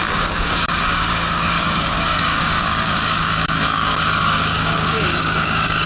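Piper PA-28 light aircraft's four-cylinder piston engine running steadily at low taxiing power as the plane passes close by, propeller turning. The sound cuts off suddenly near the end.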